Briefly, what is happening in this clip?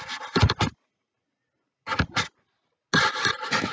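Scraping and rubbing handling noise close to the microphone in several bursts.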